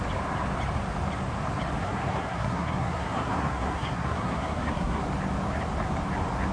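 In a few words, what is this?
duck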